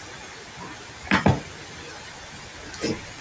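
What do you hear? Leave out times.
Sparse clicks of a computer mouse, several coming in quick pairs, over quiet room tone.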